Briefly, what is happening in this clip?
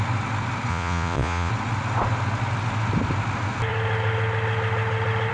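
Bradley Fighting Vehicles' diesel engines idling in a steady low drone.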